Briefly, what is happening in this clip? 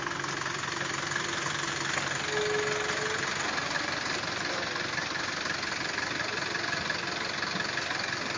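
A vehicle engine idling steadily under outdoor background noise.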